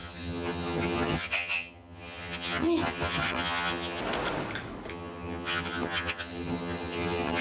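A domestic cat gives a short meow that rises and falls near the end, over scattered light clicks and rustling; a woman's voice calls "come" about two and a half seconds in.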